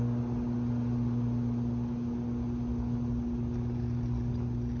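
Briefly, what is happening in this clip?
ATR 42-600's twin Pratt & Whitney PW127M turboprop engines and propellers heard from inside the cabin, droning steadily at taxi power.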